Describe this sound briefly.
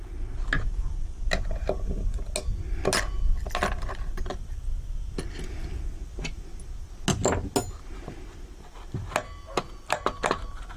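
Screwdriver and small metal chainsaw parts clicking and clinking irregularly as the chainsaw is taken apart by hand, over a steady low rumble.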